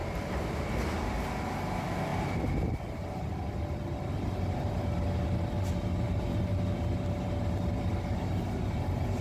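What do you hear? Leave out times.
Kawasaki Heavy Industries C151 MRT train pulling into the station, its motor whine falling in pitch as it brakes to a stop over a steady rumble.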